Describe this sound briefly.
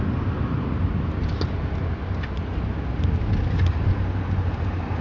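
Steady low rumble of a car's engine and road noise heard inside the cabin while driving, with a few faint ticks.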